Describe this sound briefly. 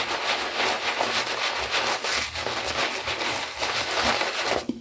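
Merkur 34C double-edge safety razor with a Voskhod blade cutting through two days' stubble on a lathered cheek: a dense, crackling scrape of repeated short strokes.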